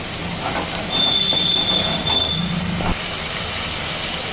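Onion paste sizzling in hot oil in a nonstick pan as it is stirred with a wooden spatula, frying toward golden brown. A steady high squeal sounds about a second in and lasts about a second and a half.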